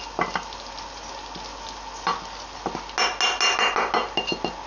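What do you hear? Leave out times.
Wooden spatula stirring shredded kadayıf pastry in hot butter in a pot.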